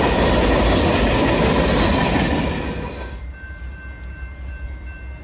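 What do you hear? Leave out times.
A train passing on the rails: a loud, steady rumble of wheels and cars with a few faint steady squealing tones.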